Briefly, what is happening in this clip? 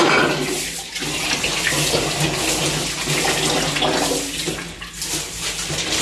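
Water running and splashing, broken by several brief pauses.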